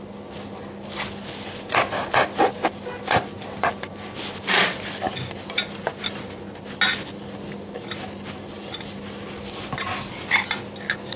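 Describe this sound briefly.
Chef's knife chopping red onion on a wooden cutting board: a long run of irregular sharp knocks.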